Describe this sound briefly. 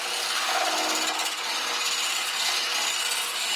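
Wood lathe spinning a yellow birch bowl.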